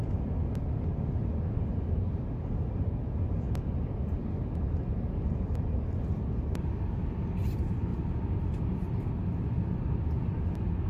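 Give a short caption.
Steady low rumble of cabin noise aboard an Airbus A350-900 airliner, with a few faint ticks over it.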